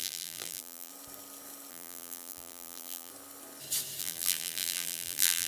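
Salmon fillets sizzling in hot oil in a stainless steel frying pan, with clicks of metal tongs and a spatula against the pan as the fish is turned. The sizzle drops to a quieter stretch with a faint steady hum from about one to four seconds in, then comes back.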